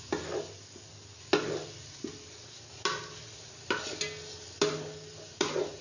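A slotted spatula scraping and knocking against a steel pot as it stirs thick onion, ginger, garlic and green-chilli masala paste frying in ghee and oil. There are about ten strokes at an uneven pace, each leaving the pot ringing briefly, over a steady sizzle.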